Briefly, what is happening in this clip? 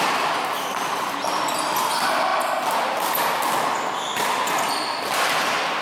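Handball rally: the small rubber ball smacked by hand against the wall and bouncing off the floor, with sneakers squeaking, echoing around the large hall.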